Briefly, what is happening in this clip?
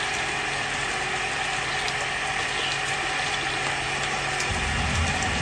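Water gushing steadily out of a drain pipe outlet onto concrete as the blockage is cleared, with a drain-cleaning line working inside the pipe.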